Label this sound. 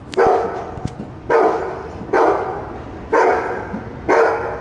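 dog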